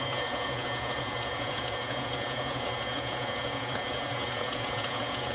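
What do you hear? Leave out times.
KitchenAid stand mixer running steadily at medium speed, its motor giving a steady whine as the flat beater turns through creamed butter, sugar and egg in a stainless steel bowl.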